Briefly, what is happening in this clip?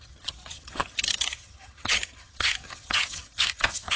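Canvas layflat hose being worked onto a pipe end by hand, with rustling and scraping.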